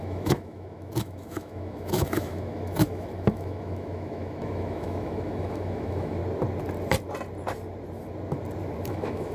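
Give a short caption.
Kitchen knife cutting onion and garlic on a cutting board: irregular sharp taps of the blade on the board, with some scraping, over a steady low hum.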